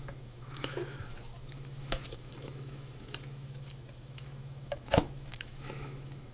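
A few faint clicks and light taps, the loudest about five seconds in, over a steady low hum: a stylus and a plastic French curve template being handled against a Cintiq pen display to redraw a line.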